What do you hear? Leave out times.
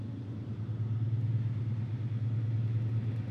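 Steady running rumble of a night train heard inside a sleeper carriage, with a low hum throughout.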